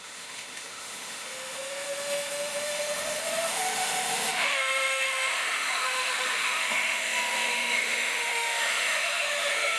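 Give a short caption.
Mavic Instant Drive 360 freehub, a 40-tooth ratchet drive, on a carbon rear wheel spinning on a stand.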